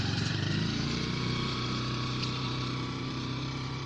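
A small engine running steadily with a fast, even pulse, slowly growing fainter.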